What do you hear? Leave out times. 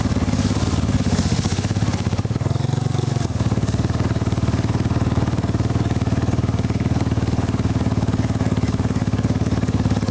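ATV engine running steadily while riding over rough ground.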